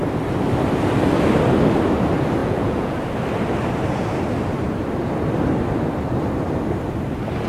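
Atlantic ocean surf breaking on a sandy beach: a continuous wash over a steady low rumble. One wave swells and crashes a second or two in, and another comes near the end.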